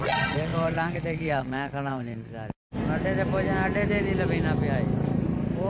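A man talking over steady road traffic, with motorcycle and vehicle engines running in the background. There is a brief break in the sound about three seconds in.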